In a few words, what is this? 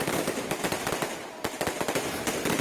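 fireworks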